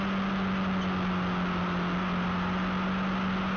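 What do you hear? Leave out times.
Onboard sound of a sport motorcycle riding at a steady pace: one engine note holds steady and drifts gently up and down with the throttle through the bends.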